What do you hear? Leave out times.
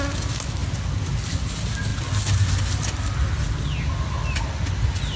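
Insects buzzing outdoors.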